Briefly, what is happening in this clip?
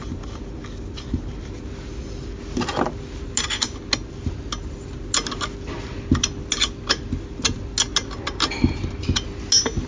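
Metal-on-metal clicks and taps from fitting a titanium connecting rod's cap and bolts onto an engine crankshaft, over a faint steady hum.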